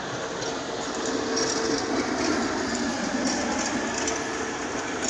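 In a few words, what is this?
vehicle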